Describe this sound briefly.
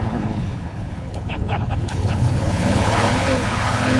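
Modified Jeep Wrangler's engine revving in repeated bursts, pitch climbing and falling, as it claws up a steep dirt hill.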